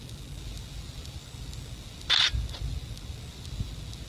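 A DSLR camera's shutter firing once, about two and a half seconds in: a sharp click with a fainter second click just after. It is the camera's timed interval shot, taken every 20 seconds.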